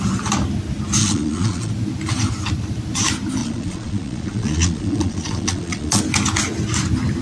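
Pages of a K-pop album photobook being turned by hand: faint paper swishes and rustles about once a second, with a quick run of crisper page flicks near the end.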